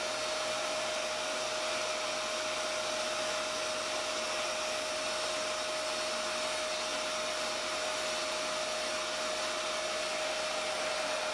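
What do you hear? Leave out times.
Revair reverse-air hair dryer running on the warm setting with suction at 5, pulling a section of hair into its wand: a steady rush of air with a constant whine.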